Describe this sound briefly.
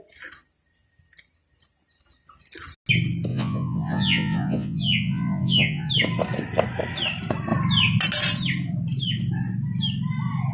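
Rooster crowing.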